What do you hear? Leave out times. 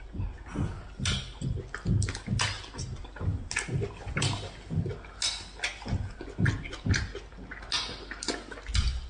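Close-up eating sounds of a man chewing pounded yam with ogbono soup and meat: irregular wet lip smacks and mouth clicks, with the squish of fingers working the food.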